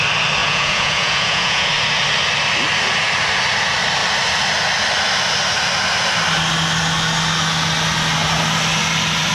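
Boeing 737 jet engines running at low power as the airliner taxis past: a loud, steady jet rush with a low steady hum that grows stronger about six and a half seconds in. The sound drops away abruptly near the end.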